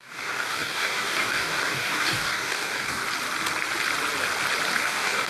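Steady rushing noise of running water, with scattered faint short ticks over it.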